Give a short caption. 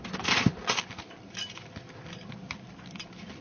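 Ski-touring gear on the move uphill in snow: skins sliding and shuffling, with irregular clicks and rattles from bindings and poles.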